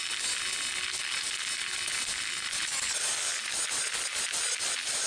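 A thin pink ivory spindle turning on a wood lathe while a turning tool cuts and scrapes it, a steady hiss. Between about two and a half and four and a half seconds in comes a run of quick, sharp scratching strokes.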